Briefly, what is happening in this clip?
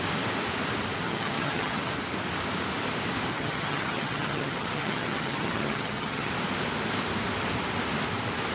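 Fast mountain creek rushing and splashing over boulders in white-water cascades, a steady, loud, even roar of water.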